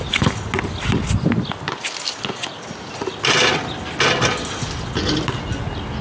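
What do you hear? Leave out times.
Basketball bouncing on an outdoor hard court in irregular sharp bounces.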